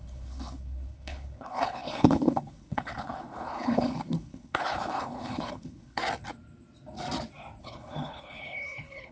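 Kitchen knife cutting bakso meatballs on a plastic cutting board. Several rough scrapes come as the slices are swept off the board into a plastic bowl, then a few sharp knocks of the blade on the board.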